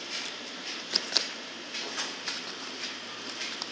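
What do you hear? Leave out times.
Cardboard and paper packaging being handled inside a tablet's retail box: scattered rustles and light taps as fingers move the inserts and packets.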